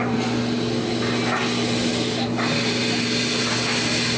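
Steady hiss over a faint low electrical hum: room tone, with a small rustle about one and a half seconds in and the hiss growing slightly louder toward the end.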